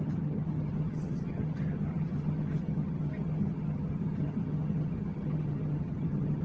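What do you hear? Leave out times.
A steady low rumble with a constant hum.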